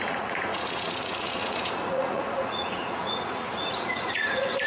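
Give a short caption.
Forest birdsong.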